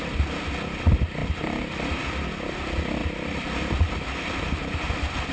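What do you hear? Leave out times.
Four-stroke single-cylinder dirt bike engine running under changing throttle while riding a rough, rocky trail, heard from a bike-mounted camera with wind noise on the microphone. Loud low thumps come now and then, several times over the ride.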